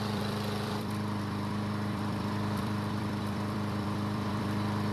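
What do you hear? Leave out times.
Troy-Bilt walk-behind mower's small engine restarting.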